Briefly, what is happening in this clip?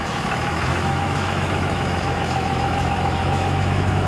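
Pickup truck with a camper crawling slowly over a rough, rocky dirt track, its engine running steadily at low revs.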